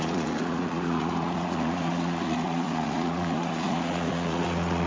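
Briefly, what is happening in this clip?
Makita 18V X2 (36V) cordless electric lawn mower running, a steady motor-and-blade hum with a whine.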